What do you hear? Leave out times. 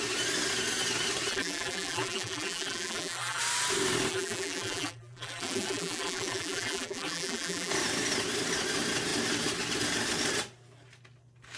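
Ryobi D43 corded drill with a planetary gearbox boring into a wooden block with a dull 1½-inch spade bit under heavy load, the motor and gears running steadily as the bit cuts.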